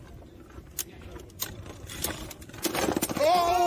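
Beyblade spinning tops clashing in a clear plastic stadium: sharp clicks of separate hits, then a quick rattle of rapid collisions about three seconds in. A person's drawn-out 'oh' follows near the end.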